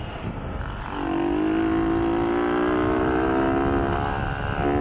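Small motorcycle engine accelerating under the rider, its pitch climbing steadily from about a second in, easing briefly near the end and then picking up again, over wind and road rumble.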